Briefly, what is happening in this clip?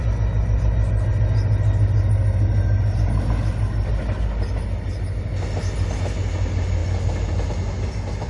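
Diesel-hauled Mugunghwa-ho passenger train passing.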